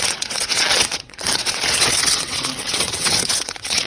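Thin clear plastic pen packaging crinkling as it is pulled open by hand, loudest about a second in.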